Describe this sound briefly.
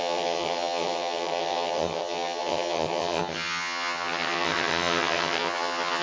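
Fast river water running over rocks close to the microphone, a steady rushing.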